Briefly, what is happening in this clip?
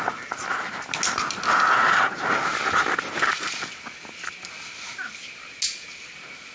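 Steel carabiners and a zipline trolley pulley clinking and rattling as they are clipped onto a steel cable, with handling rustle and a few sharp clicks.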